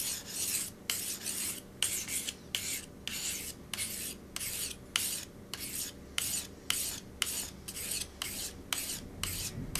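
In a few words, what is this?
knife sharpener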